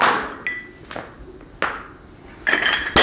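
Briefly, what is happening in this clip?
Loaded barbell with rubber bumper plates coming down onto the lifting platform.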